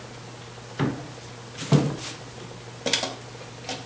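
A few separate light knocks and clicks of the white plastic Giffin Grip plate and its bottom bracket being handled while the bracket is loosened to move it, about four over a few seconds. A faint steady hum runs underneath.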